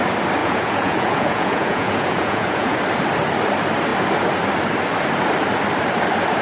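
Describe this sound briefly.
Shallow creek water running over rocks: a steady rushing of flowing water.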